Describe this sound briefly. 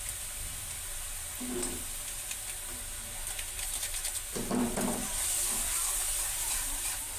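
Gravy sizzling steadily in an iron kadai over a gas flame.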